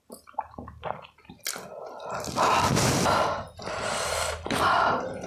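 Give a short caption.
Soft wet chewing of noodles.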